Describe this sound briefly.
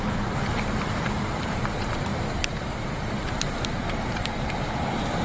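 Outdoor rain ambience: a steady hiss of rain mixed with distant traffic, with scattered sharp drip clicks.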